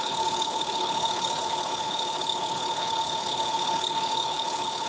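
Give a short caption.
CNC milling machine spindle running with a steady high whine as the cutter mills the thread of a four-start worm under flood coolant.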